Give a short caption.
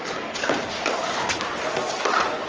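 Pickleball rally.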